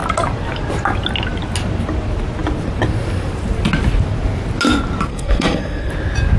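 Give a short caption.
A red drink glugging from a glass bottle into drinking glasses, amid clinks of metal serving tongs on plates and glassware.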